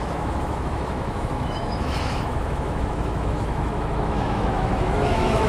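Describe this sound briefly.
A small motorcycle's engine running under way in traffic, mixed with wind and road noise on the microphone.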